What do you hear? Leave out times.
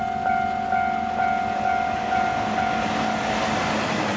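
Japanese level-crossing warning bell ringing in a steady, rapidly repeating ding.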